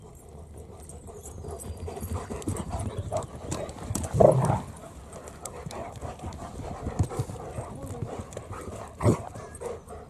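Two dogs playing rough at close range: scuffling, paws thudding on turf, and panting. There is a louder burst about halfway through and another sharp knock near the end.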